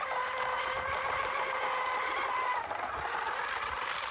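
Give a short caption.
Radio-controlled hydroplane boat's motor whining at speed as the boat laps.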